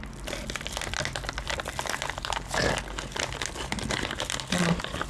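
Plastic bag packaging crinkling and rustling in irregular crackles as a sealed bag is handled and opened to take a cable out.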